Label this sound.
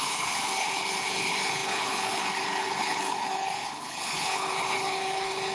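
juicer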